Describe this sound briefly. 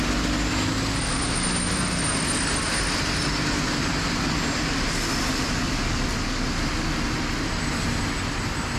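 Road traffic at a bus station: red double-decker bus engines running and tyres hissing on the wet road.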